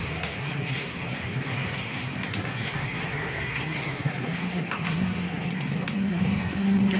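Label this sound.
wok sizzling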